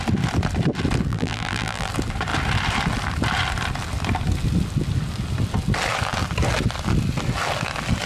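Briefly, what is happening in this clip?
Small shellfish in their shells pushed into a hot frying pan and stirred with a spatula: the shells clatter and scrape against the pan amid crackling, sizzling oil.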